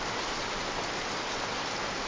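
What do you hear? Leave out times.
Steady rainfall: a constant, even hiss of many raindrops falling.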